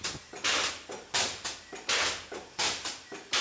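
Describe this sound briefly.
Wintermann 900 Pro polyurea and foam spray machine starting to cycle.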